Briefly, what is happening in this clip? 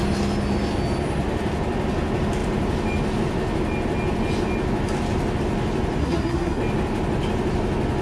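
Inside a 2011 NABI 40-foot transit bus under way.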